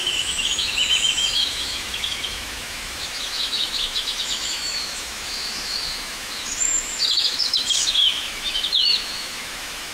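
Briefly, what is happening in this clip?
Small birds chirping and trilling over a quiet background hiss.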